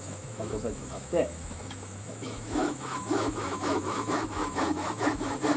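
Japanese pull saw (nokogiri) cutting through a wooden board with two-handed strokes, cutting on the pull. The strokes are slower and softer at first, then quicken about halfway through into an even rhythm of about four strokes a second.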